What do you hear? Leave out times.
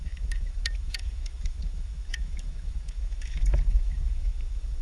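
Muffled underwater sound picked up by a GoPro in its waterproof housing.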